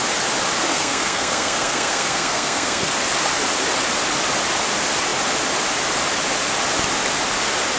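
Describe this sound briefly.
Shallow stream rushing steadily over stones, a continuous hiss of running water.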